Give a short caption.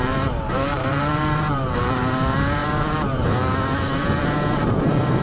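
1993 Kawasaki KDX200's single-cylinder two-stroke engine at hard throttle, climbing through the gears: the pitch rises, drops back at each of several shifts, and rises again.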